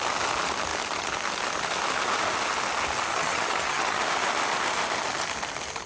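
Freshly picked capers poured into a wicker basket: a dense pattering rattle of many small buds landing on the pile, fading out near the end.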